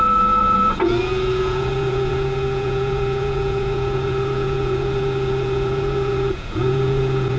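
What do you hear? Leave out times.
DGSHAPE DWX-42W wet dental milling machine's motors whining as the spindle and workpiece clamp move between positions.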